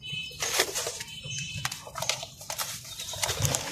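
Irregular rustling and crackling of woven plastic feed sacks and tarp as rabbits move among them, with faint high bird chirps behind.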